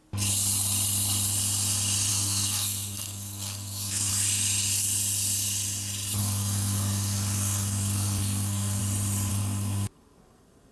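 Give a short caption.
Small lathe running with a steady motor hum while sandpaper rubs against a spinning wooden tool handle, a dry hissing scrape.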